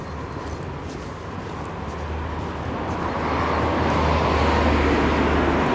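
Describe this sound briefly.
Road traffic on a town street: cars passing one after another, each a swell of tyre and engine noise that rises and fades.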